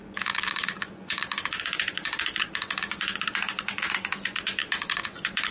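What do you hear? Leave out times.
Keystrokes on an IDOBAO Montex Pad mechanical numpad with Gateron Ink Black V1 linear switches and Durock V1 stabilizers: fast runs of key presses broken by short pauses.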